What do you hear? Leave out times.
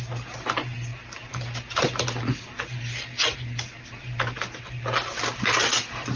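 Clear plastic multi-disc DVD case being handled: irregular plastic clicks and snaps as the case and its disc trays are worked.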